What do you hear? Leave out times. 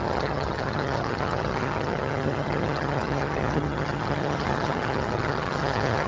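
Outboard engines of tow boats running steadily under load as they bring a swamped center-console boat in alongside, with water rushing along the hulls and wind on the microphone.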